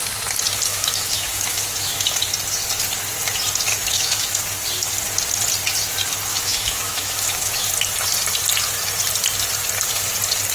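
Chicken threads, chicken wrapped in shredded samosa-pastry strips, deep-frying in hot oil in a pan: a steady sizzle full of small, quick pops and crackles.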